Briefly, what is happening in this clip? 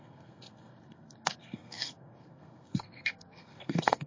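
Handling noise from a phone being picked up and repositioned.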